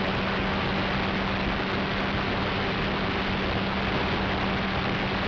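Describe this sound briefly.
Radio-controlled flying wing's motor and propeller heard on board in flight: a steady hum under loud rushing wind noise on the microphone.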